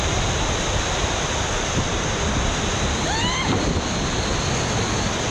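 Water rushing under a raft sliding down a ProSlide Tornado 60 water slide tube: a loud, steady rush with wind on the microphone. About three seconds in, a rider lets out a short rising squeal.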